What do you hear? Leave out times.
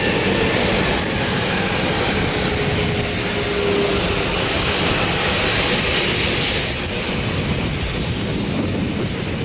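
Steady jet whine and rush from a parked Boeing 737-800, typical of its auxiliary power unit running with the main engines shut down.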